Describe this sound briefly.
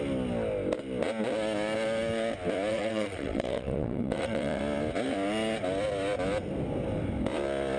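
Honda ATC250R three-wheeler's two-stroke single-cylinder engine revving hard while riding, its pitch climbing and dropping back over and over as the throttle is worked.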